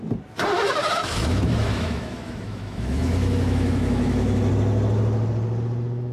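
Classic car's engine started about half a second in with a sudden loud burst, then running with a steady low drone as the car pulls away, slowly fading.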